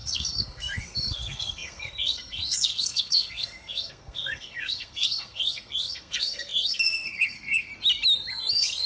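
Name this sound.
magpie-robin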